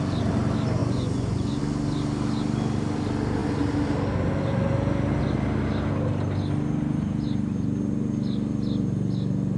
Rudolf-Breitscheid-Straße, Bitterfeld-Wolfen, Deutschland - Greppin morning soundscape
The small town of Greppin is surrounded by chemical factories in the city of Bitterfeld. These are inaudible her, there's only human machines to hear.
Binaural mix from an ambisonic recording with a Sennheiser Ambeo